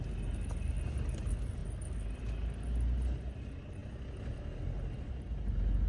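Steady low rumble of engine and tyre noise from inside a moving car driving on a paved road.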